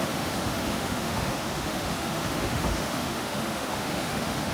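Whitewater of a standing river wave and rapids rushing steadily.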